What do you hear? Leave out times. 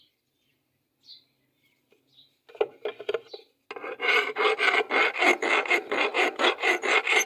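A hammer knocks repeatedly on a rusty claw-hammer head braced against an axe head, metal on metal, in three runs of quick, even blows.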